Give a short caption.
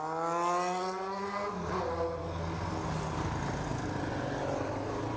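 Motorcycle engine accelerating hard.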